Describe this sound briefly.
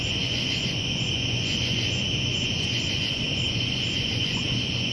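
Crickets singing in a steady, unbroken night chorus.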